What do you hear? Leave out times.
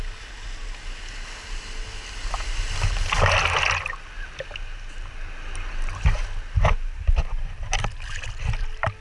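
Shallow sea water sloshing and splashing against a waterproof action camera held at the surface, with a steady low rumble of water on the housing.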